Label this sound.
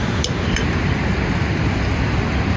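glass jar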